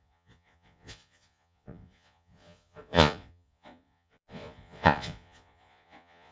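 A series of sharp snips and knocks: thin nickel strip being cut with scissors and the pieces and scissors set down on a wooden workbench, two louder knocks about halfway and near the end.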